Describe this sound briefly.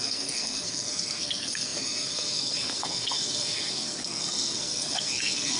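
A steady, high, pulsing trill of insects, with scattered small drips and splashes of water.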